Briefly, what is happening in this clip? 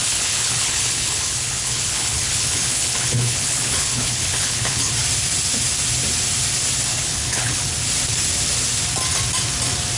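Food sizzling on a hot steel teppan griddle, cabbage and noodles for Hiroshima-style okonomiyaki frying, with frequent short clicks and scrapes of metal spatulas on the griddle.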